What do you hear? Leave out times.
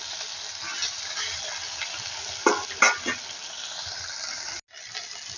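Ground sesame paste frying in hot oil in a kadai, a steady sizzle.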